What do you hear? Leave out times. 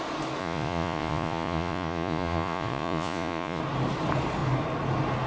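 Car driving along a city street, heard from inside the cabin: a steady low engine and road hum.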